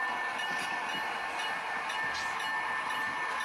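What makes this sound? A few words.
model train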